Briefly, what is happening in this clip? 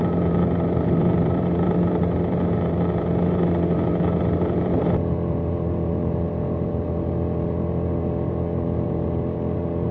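Small outboard motor running steadily at full throttle, pushing a small boat along, with a couple of abrupt shifts in the sound where the footage is cut.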